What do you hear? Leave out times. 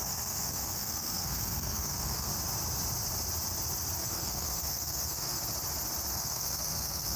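A steady, high-pitched chorus of insects shrilling from the vegetation, with a low rumble underneath.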